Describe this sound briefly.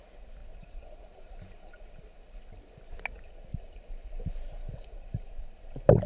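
River water heard through an underwater camera.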